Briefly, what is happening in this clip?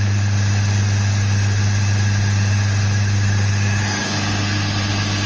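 Atta chakki flour mill running steadily while grinding wheat, a loud constant mechanical hum.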